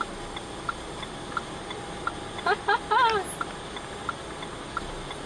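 A car's indicator relay ticking steadily inside the cabin, about three clicks a second.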